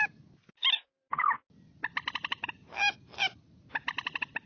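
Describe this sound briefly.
Common moorhen calling: repeated short, pitched notes that rise and fall, some given singly and some run together in quick stuttering series, in clusters with brief pauses between them.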